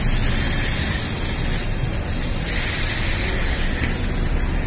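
Air hissing steadily out of an inflated rubber balloon as it is slowly let down.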